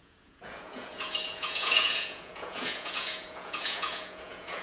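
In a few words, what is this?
cookware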